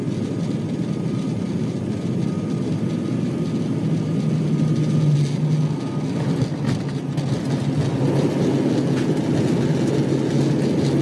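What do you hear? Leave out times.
Cabin noise of a high-wing turboprop airliner rolling along the runway after touchdown.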